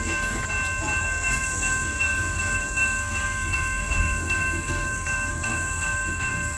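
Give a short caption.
A grade-crossing bell rings steadily while a slow freight train carrying a loaded Schnabel heavy-load car rolls past with a low rumble from its wheels.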